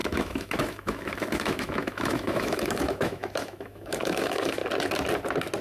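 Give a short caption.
Clear plastic packaging crinkling and crackling as it is handled and pulled open around small plastic toys, a dense run of small crackles with no let-up.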